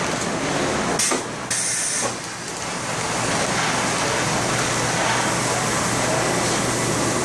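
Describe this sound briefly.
Schause CA-1000 vacuum packaging machine running through a modified-atmosphere packing cycle.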